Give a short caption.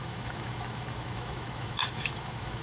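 White plastic ladle scooping broth, tofu and fish balls from a thin aluminium pot into a bowl: a dozen or so sharp clicks as it knocks the pot and bowl rims, with soft liquid sloshes between them.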